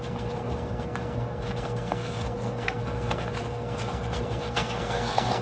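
Paper pages and cotton crochet thread being handled while hand-sewing a journal: light rustling and scattered soft clicks as the needle and thread are drawn through pierced holes in the paper, over a steady faint hum.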